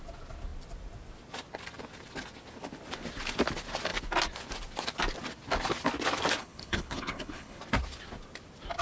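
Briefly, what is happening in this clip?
Plastic router antennas being screwed by hand onto their threaded metal connectors: irregular clicks, taps and scraping of plastic on metal.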